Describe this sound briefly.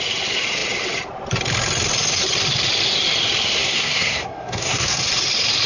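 Turning gouge cutting into a large block of wood spinning on a wood lathe.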